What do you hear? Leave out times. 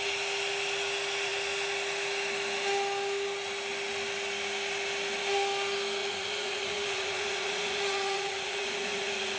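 CNC router spindle running with a steady high whine while its bit cuts grooves into a wood panel, over a constant hiss of cutting. Short faint tones come and go as the machine changes direction.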